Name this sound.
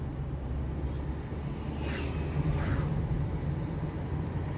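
car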